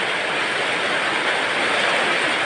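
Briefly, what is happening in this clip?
Heavy typhoon rain pouring down, an even, loud hiss.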